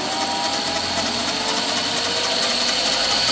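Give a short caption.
Smarty AT-300 lathe spindle speeding up, driven through belts by a VFD-controlled 750 W three-phase motor as the drive frequency is turned up. The motor and drive whine rises steadily in pitch and grows a little louder.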